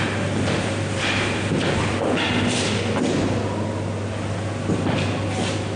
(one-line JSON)
{"title": "Via Maria Ausiliatrice, Torino, Italy - Ambience at Casa Mamma Margherita", "date": "2015-03-18 18:05:00", "description": "Waiting near the reception at Casa Mamma Margherita, a woman closes her office and leaves to go home, her voice echoing down the marble corridor.", "latitude": "45.08", "longitude": "7.68", "altitude": "244", "timezone": "Europe/Rome"}